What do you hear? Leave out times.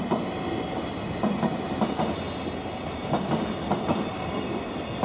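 Long container freight train passing at speed, its wagons' wheels clattering over rail joints in a steady, repeating clickety-clack.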